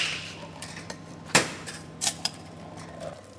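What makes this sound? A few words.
cocktail shaker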